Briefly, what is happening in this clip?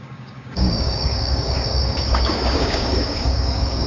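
Insects trilling steadily in the background over a low hum.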